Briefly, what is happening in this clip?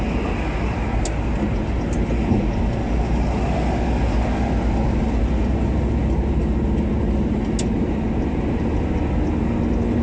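Car engine and road noise heard from inside the cabin while driving, a steady low rumble.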